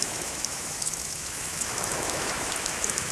Berck, France - Berck - Plage
Berck - Plage
Avant la marée haute - des bulles d'air crépitent à la surface.